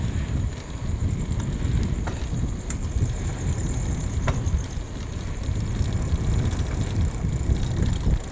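Bicycle riding along a road: wind buffeting the microphone and road rumble make a steady low rumble, with a couple of light clicks from the bike about three and four and a half seconds in.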